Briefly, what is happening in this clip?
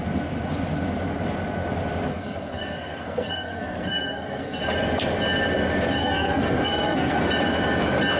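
NYS&W diesel locomotive hauling a tie train of gondolas approaches and goes by, its engine rumble and wheels on the rails growing steadily louder.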